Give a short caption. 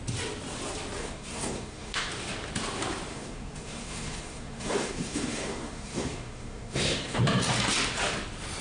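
Tire lube being applied by hand to a car tire: a string of irregular rubbing, swishing strokes.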